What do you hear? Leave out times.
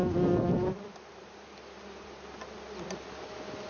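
Wasps buzzing in a steady hum around their nest.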